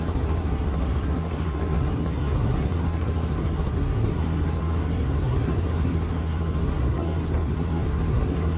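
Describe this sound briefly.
Helicopter engine and rotor drone heard from inside the cabin in cruising flight: loud and steady, a low hum with a few higher steady tones over it.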